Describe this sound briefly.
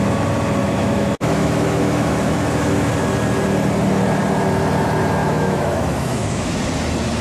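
C42B ultralight aircraft's engine and propeller running steadily through the takeoff roll and climb-out, heard loud from inside the cockpit.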